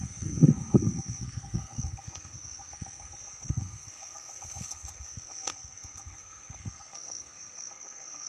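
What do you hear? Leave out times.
Garden insects trilling steadily: a continuous high pulsing trill.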